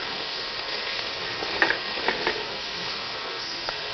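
A radio-controlled rock crawler's tyres and chassis crawling over loose stones and twigs, giving a few small clicks and knocks about two seconds in over a steady faint hiss.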